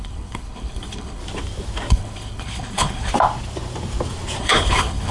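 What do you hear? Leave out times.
Hand work on a rubber engine air intake duct and its band clamps: scattered clicks and knocks as the clamps are loosened and the tube is pulled up free.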